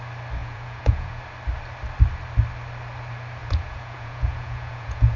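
Irregular clicks and soft knocks from a computer mouse being clicked and scrolled on a desk, over a steady low hum.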